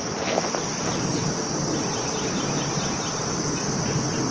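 A steady, high-pitched insect chorus, such as crickets trilling, with a run of faint short chirps repeating in the second half.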